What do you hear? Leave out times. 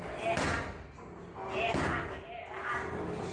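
Kicks and punches landing on Thai pads.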